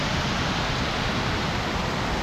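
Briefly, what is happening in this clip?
Whitewater rapids on a small river rushing steadily.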